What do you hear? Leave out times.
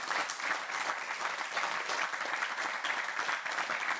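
A small group of people applauding with steady hand-clapping.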